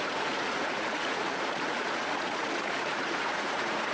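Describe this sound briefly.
Small mountain stream running shallow over stones and through little cascades, a steady rushing babble with no change throughout.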